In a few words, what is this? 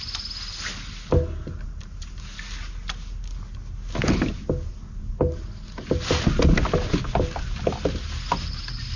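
kayak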